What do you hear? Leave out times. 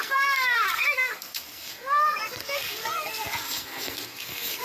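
Several young children's voices, high-pitched calls and chatter, over a steady rustle of dry leaves being trampled.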